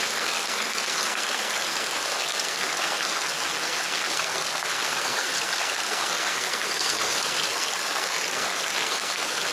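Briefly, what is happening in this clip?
Steady rushing of a shallow stream flowing over rocks.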